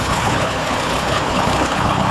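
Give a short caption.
John Deere two-stage snowblower's gas engine running steadily under load while its auger and chute throw snow.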